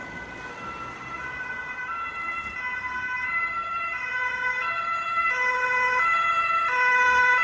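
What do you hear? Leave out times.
German two-tone emergency-vehicle sirens (Martinshorn) alternating steadily between two pitches, with engine rumble.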